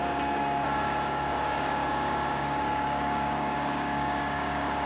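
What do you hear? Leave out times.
A sailboat's auxiliary engine running steadily at constant speed while motoring, a loud even drone with a fixed pitch.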